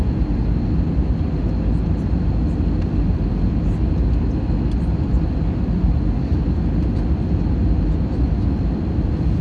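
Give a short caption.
Steady low rumble of a jet airliner's engines and rushing air, heard inside the passenger cabin during the descent to land, with a faint steady high whine.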